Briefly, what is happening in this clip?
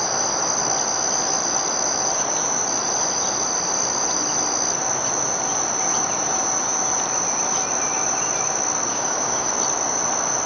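Chorus of insects trilling in steady high tones.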